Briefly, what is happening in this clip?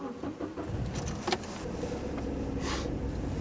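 Crinkling bubble wrap and a run of clicks and knocks as a person handles a wrapped part and settles into a car's driver's seat.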